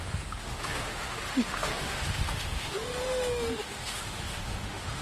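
Cast net being hauled through shallow water, with splashing and dripping from the wet mesh over a steady rumble of wind on the microphone. A brief whistle-like tone sounds about two and a half seconds in.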